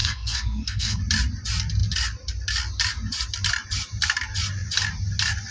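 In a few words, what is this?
spray paint can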